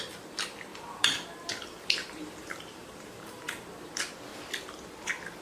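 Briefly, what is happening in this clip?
Close-up eating sounds of hakka noodles being eaten with forks.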